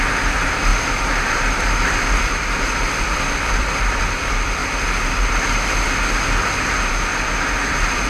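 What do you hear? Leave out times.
Wind rushing over the microphone mixed with a Honda CBF500 motorcycle engine running steadily at road speed.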